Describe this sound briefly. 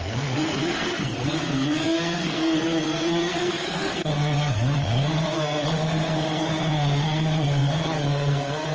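Large gas chainsaw running under load while cutting into a big log, its engine pitch wavering up and down as it works through the wood.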